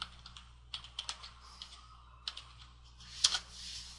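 Typing on a computer keyboard: several short runs of key clicks, with one louder keystroke about three and a half seconds in.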